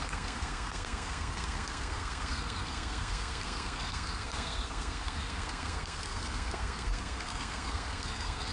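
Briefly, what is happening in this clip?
Steady background hiss with a faint, wavering high chirring.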